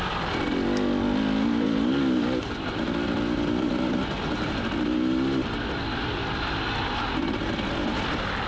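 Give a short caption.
Enduro motorcycle engine ridden off-road, revving up and down over and over, its pitch rising and falling in short swells as the throttle is opened and closed.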